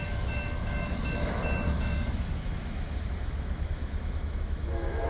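Grade-crossing warning bell ringing over the low rumble of an approaching CSX freight train; the bell fades under the train noise about two seconds in. Near the end the locomotive's horn starts to sound.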